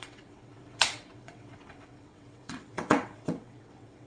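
Plastic clicks from a Lenovo G50-40 laptop's battery latch being slid over and the battery popping up and being lifted out: one sharp click about a second in, then a few lighter clicks and knocks near the end.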